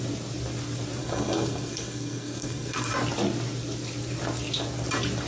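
Rice fritter balls deep-frying in oil in an aluminium kadai: a soft sizzle with scattered crackles and pops, and a perforated metal ladle scraping and clicking against the pan as the balls are turned.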